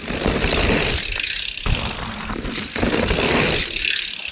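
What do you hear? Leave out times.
Mountain bike riding on a dirt trail.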